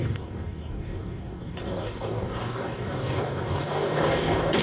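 Skateboard wheels rolling over asphalt, then a single sharp, loud clack of a skateboard deck hitting the ground near the end.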